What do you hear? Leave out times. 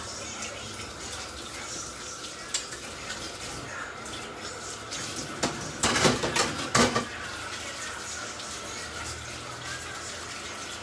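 Kitchen clatter of dishes, pans and cutlery being handled, in several short bursts of knocks and clinks, over a steady background hiss with a faint steady tone.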